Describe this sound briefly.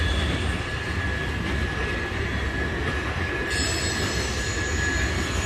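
Freight train tank cars rolling past at trackside: a steady low rumble of steel wheels on the rails.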